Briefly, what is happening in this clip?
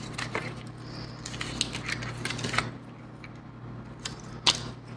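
Handling noise: a few sharp clicks.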